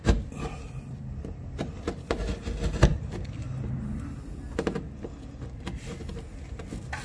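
Utility knife blade scoring and scraping into a painted plasterboard wall to cut out a small square. It comes with scratchy rubbing and a few sharp knocks, the loudest about two and a half seconds in.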